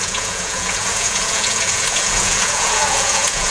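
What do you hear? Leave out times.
Steady sizzling of hot oil and browned onions with ginger-garlic paste in a steel pot as sliced tomatoes are tipped in.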